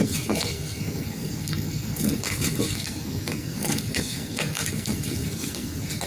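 Scissors snipping through fabric and the paper tag beneath it, a faint, irregular run of short crisp snips as they cut around the edge.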